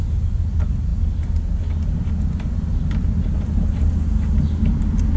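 A steady low rumble, with a few faint light clicks of a tool working the AC condenser's service valve.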